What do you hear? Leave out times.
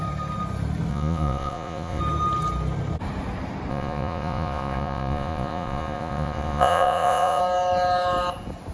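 Emergency vehicle warning sounds in a run of short clips.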